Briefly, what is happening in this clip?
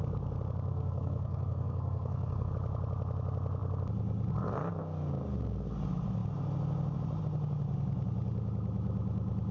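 2012 Jeep Grand Cherokee SRT8's 6.4-litre (392 cubic inch) V8 idling fast just after a cold start through a free-flowing exhaust.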